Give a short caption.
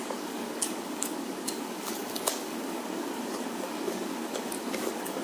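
Sparse, soft wet clicks and smacks of someone eating rice and chicken curry by hand: chewing, licking fingers and gathering the last rice from a plate with the fingers. These sit over a steady low background hiss.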